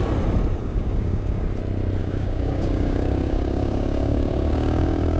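Motorcycle engine running under throttle on a rough dirt track. About halfway through, the exhaust note settles into a steady, even drone.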